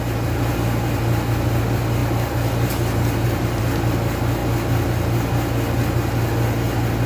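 Steady low hum with a light hiss, a constant room background noise, with one faint tick about three seconds in.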